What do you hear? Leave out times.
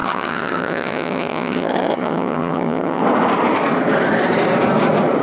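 Military fighter jet's engine roar, loud and sustained, swelling and fading as the jet flies past.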